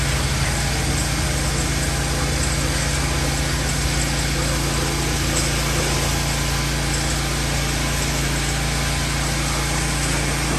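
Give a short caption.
Pressure washer's engine running steadily while its wand sprays water against vinyl siding and a garage door.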